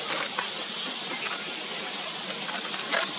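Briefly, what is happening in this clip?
Outdoor woodland ambience.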